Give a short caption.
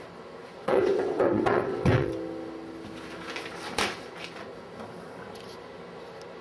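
Handling knocks and thumps as a ukulele is set down.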